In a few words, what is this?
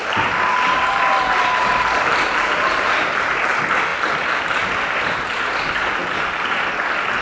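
applause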